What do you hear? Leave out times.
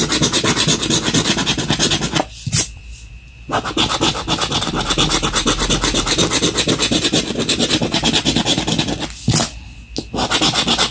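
Half-dollar coin scraping the latex coating off a lottery scratch-off ticket in quick back-and-forth strokes.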